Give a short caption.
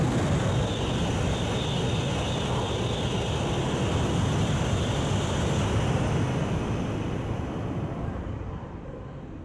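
Shinkansen high-speed train, coupled E2 and E3 series sets, passing through at speed.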